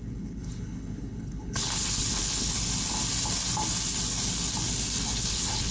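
Broccoli, black beans and rice sizzling in a cast iron wok on a hot plate while a spatula stirs them. The steady sizzle comes in suddenly about one and a half seconds in, with light taps and scrapes of the spatula against the pan.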